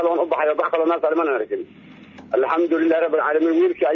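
Speech only: a voice talking, with a short pause a little under two seconds in. The sound is thin and narrow, like speech over a phone or radio.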